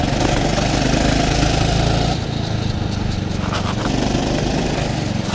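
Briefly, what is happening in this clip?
Small go-kart engine heard from the driver's seat, running hard with its pitch slowly rising on the straights and dropping off a few times as the throttle is lifted for corners.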